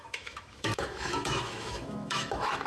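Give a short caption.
Metal tongs and a ladle tossing linguine in sauce inside a stainless steel pot, clattering and scraping irregularly against the pot.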